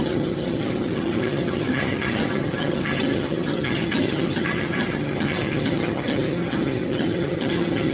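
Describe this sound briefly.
A machine running steadily, with a constant hum and a rhythmic clatter of evenly spaced ticks.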